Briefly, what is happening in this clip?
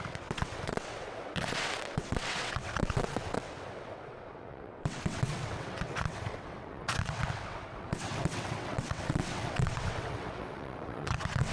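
Fireworks display: a dense run of sharp bangs and crackles from shells and cakes bursting.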